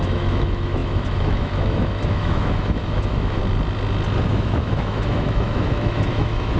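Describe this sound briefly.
BMW F800 ST's parallel-twin engine running at a steady cruise, with wind rushing over the microphone.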